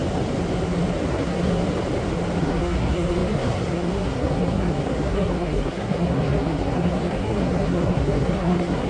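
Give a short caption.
A ferry's engine running with a steady, slightly pulsing low hum, over a continuous rush of wind and water as the boat moves.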